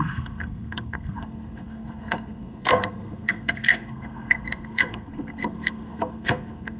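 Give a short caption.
Small metal parts clicking and tapping by hand on the feed gearbox of a small Chinese lathe as the shift lever is fitted: irregular sharp clicks with a short metallic ring.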